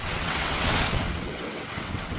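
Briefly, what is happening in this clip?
Strong wind blowing over the microphone.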